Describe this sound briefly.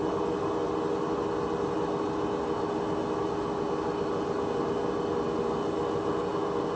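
Hoover H-Wash 300 Plus washing machine spinning empty at 600 rpm: a steady hum with a thin high-pitched whine above it. The drum bearings can be heard in the spin noise.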